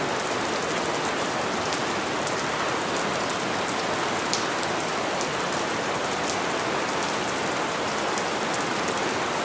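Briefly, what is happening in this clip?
Light rain falling steadily: an even hiss of drops, with the odd sharper drop tap standing out.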